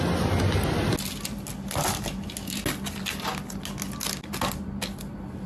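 Plastic packaging crinkling as packs of pens and a pad of paper are handled and laid on a desk, with scattered clicks and two sharper clacks. Before this, about the first second holds a steady background hum.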